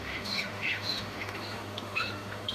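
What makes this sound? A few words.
bird chicks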